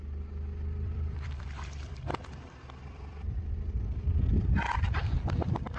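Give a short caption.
Car's tyre rolling slowly over objects with the engine running low, crushing them with sharp cracks and crunches.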